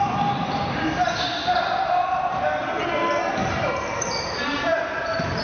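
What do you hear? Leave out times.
Basketball game in a gymnasium: a ball bouncing on the hardwood court amid indistinct voices of players and spectators, echoing in the large hall.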